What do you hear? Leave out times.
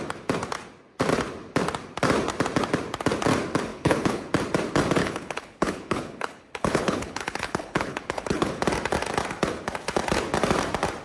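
A long string of firecrackers laid on the ground going off in a dense, rapid barrage of bangs, with a few brief lulls.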